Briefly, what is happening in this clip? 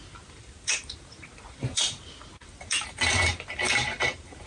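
Sharp, scattered mouth clicks from close-miked chewing.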